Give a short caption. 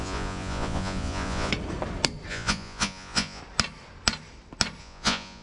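Hammer blows during work on an excavator hydraulic cylinder.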